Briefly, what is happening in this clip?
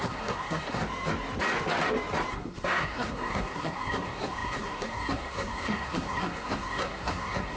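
HP Envy 6020e inkjet printer printing a colour page.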